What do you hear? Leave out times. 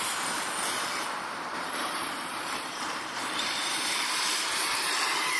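Electric radio-controlled monster truck driving, its motor and gear drive whining with a squeal, over a loud rushing hiss.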